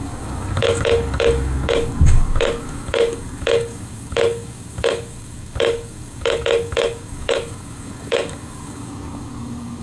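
Reecom R1650 weather alert radio giving a short key beep with each press of its scroll button, about fifteen beeps at uneven intervals over some eight seconds as it steps through its list of alert event codes, with a soft thump about two seconds in.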